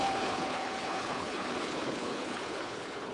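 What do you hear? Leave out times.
Car driving on a gravel forest road: steady noise of tyres on loose gravel.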